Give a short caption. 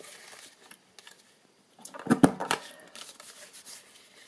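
Green cardstock handled and fitted into a tabletop corner-rounder punch (Corner Trio punch), the paper rustling and scraping.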